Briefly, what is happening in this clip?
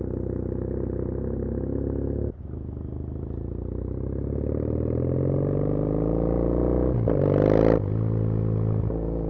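2013 Triumph Thruxton 900's air-cooled parallel-twin engine through a TEC 2-into-2 Clubman exhaust with the baffles removed.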